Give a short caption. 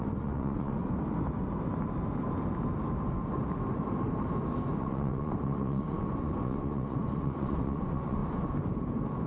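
E-bike riding steadily on pavement: a constant rush of wind and road rumble.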